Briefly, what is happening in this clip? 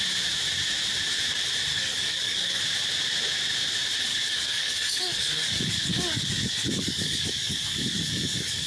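Steady, high-pitched, unbroken drone of an outdoor insect chorus.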